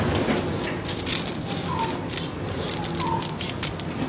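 Glass marbles clicking and rattling faintly against each other as fingers spread and settle them in a layer, with a steady scatter of small ticks.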